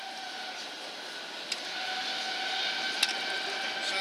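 Rail traffic passing on nearby tracks: a steady rumble carrying two thin, steady whining tones, growing louder about halfway through.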